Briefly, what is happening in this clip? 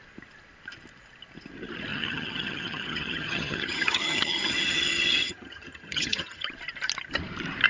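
Scuba diver breathing through a regulator underwater.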